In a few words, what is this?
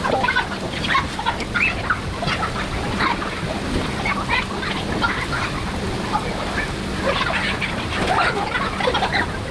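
sped-up ambience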